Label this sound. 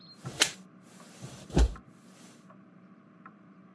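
knock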